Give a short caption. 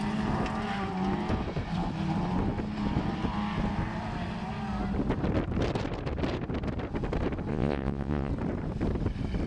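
Autograss racing cars' engines running hard on a dirt track, the note rising and falling as they lap.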